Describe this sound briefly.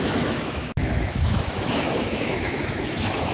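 Ocean surf.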